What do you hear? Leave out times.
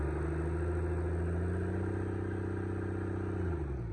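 2000 Caterpillar 3126 7.2-litre turbocharged inline-six diesel, a used engine assembly run out of the truck on a crate, idling steadily.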